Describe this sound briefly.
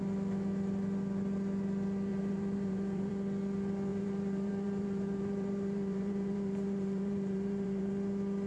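1974 Wayne wood chipper running at full speed, giving a loud, steady hum.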